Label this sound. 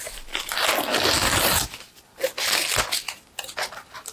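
packaging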